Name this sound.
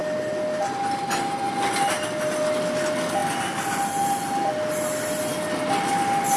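level crossing alarm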